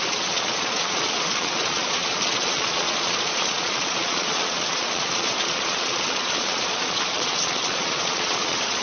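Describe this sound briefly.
Steady rain falling, an even hiss with a few individual drops ticking now and then.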